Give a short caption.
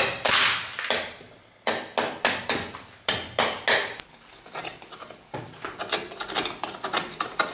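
Restored German-pattern carpentry axe chopping into a piece of wood on a stump, as a cutting test.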